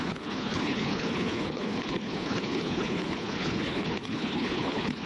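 A lahar, a volcanic mudflow of water, ash and rock, rushing steadily down the river channel, mixed with heavy rain, with a few light ticks.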